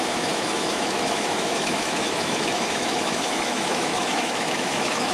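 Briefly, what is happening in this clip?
Steady running noise of a PS foam profile extrusion line: an even machine hiss with a faint steady whine.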